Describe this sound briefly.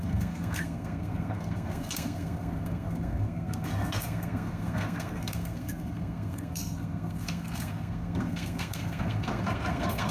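Pliers and steel tie wire clinking and ticking against rebar as the intersections are hand-tied, over a steady low engine hum.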